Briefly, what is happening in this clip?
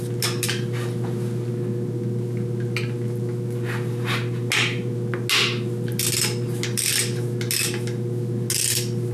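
Ratchet wrench on a socket extension working a bolt on the cylinder head of a John Deere 755's diesel engine: a series of short ratchet clicks and metal clinks, spaced irregularly. A steady low hum runs underneath.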